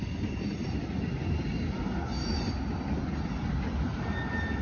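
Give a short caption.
Freight train's intermodal cars rolling past close by: a continuous rumble of steel wheels on rail, with now and then a short, high wheel squeal.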